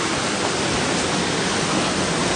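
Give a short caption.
Steady, even rushing noise of outdoor seaside wind and surf, with no distinct events.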